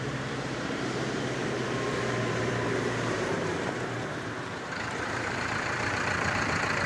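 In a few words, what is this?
tractor engine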